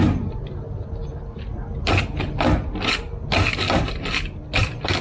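Hand tool scraping burrs off freshly cut holes in the vehicle's steel body panel: a sharp click just after the start, then about half a dozen short scraping strokes over the last three seconds.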